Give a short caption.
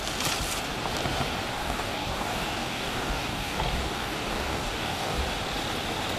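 Steady rushing outdoor noise, even and unbroken, with a few faint footsteps on leaf litter.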